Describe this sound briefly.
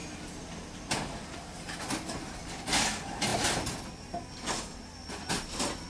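Harsco track renewal train at work.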